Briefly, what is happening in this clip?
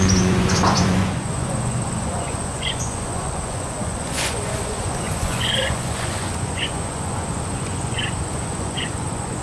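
Outdoor natural ambience: short high bird chirps scattered over a steady background hiss.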